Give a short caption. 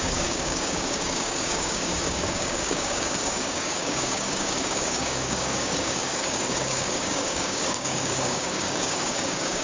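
Small mountain stream cascading over rocks, a steady rushing of water.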